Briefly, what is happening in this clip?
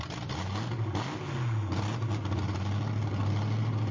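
Pickup truck engines idling and being revved.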